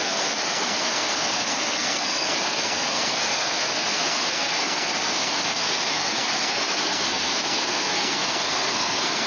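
Mountain brook rushing over ice-coated boulders and small cascades, a steady, even rush of water.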